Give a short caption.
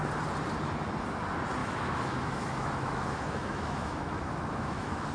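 Continuous highway traffic noise: a steady stream of vehicles passing, tyre hiss with engine hum swelling and fading.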